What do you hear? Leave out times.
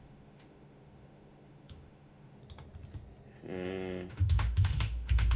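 Computer keyboard being typed on in several short bursts of keystrokes separated by pauses.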